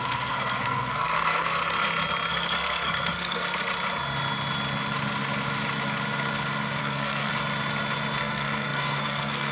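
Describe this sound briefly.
Proxxon bench drill's electric motor running steadily, a low hum with a higher whine over it.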